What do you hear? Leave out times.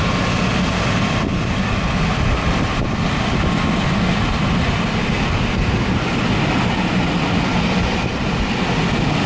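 Passenger coaches of a charter train passing at speed close by, with a steady rolling noise from the wheels on the rails.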